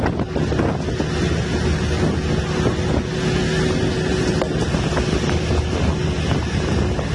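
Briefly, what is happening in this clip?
Bus engine running with a steady low drone, mixed with wind buffeting the microphone held out of the open window. A few brief knocks are heard along the way.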